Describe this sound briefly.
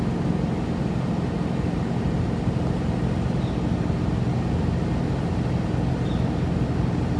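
Steady low hum of an idling vehicle engine, unchanging throughout.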